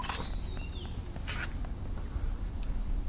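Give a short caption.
Insects droning steadily at a high pitch, over a low rumble. A few sharp clicks and short bird chirps come through it.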